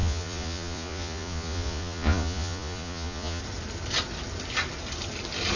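Handling knocks on a kitchen counter: a soft thump at the start, a louder thump about two seconds in, then a few lighter clicks and a brief rustle, over a steady hiss.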